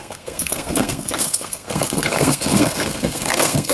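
Cardboard box being handled and opened by hand: irregular rustling, scraping and light knocks of the cardboard.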